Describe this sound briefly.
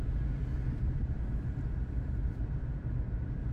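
Steady low rumble of a car driving at road speed, heard from inside the cabin: engine and tyre noise.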